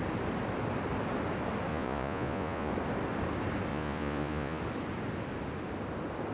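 Steady wind noise rushing over the microphone, with no distinct events.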